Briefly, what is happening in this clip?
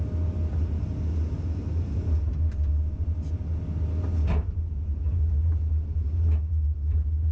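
Komatsu PC200 excavator's diesel engine running steadily with a heavy low rumble, heard from inside the cab, while the hydraulics swing and move the bucket; a faint whine comes and goes.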